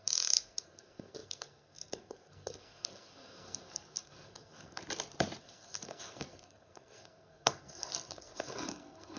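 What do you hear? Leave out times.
Box cutter slicing the packing tape on a cardboard monitor box, with tape tearing and cardboard rustling as the box is opened. The sound comes as a run of short scraping rips and clicks.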